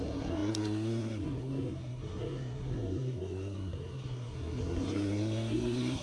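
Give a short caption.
Suzuki DR-Z125L dirt bike's single-cylinder four-stroke engine running while ridden, its pitch rising and falling with the throttle.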